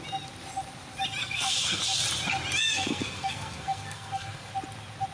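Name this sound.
animal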